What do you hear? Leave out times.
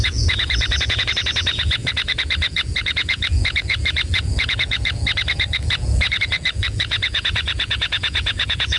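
White-throated kingfisher chicks calling continuously in the nest, a rapid pulsing buzz held at a steady pitch.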